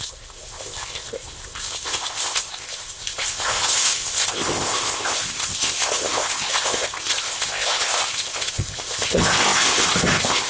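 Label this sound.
water splashing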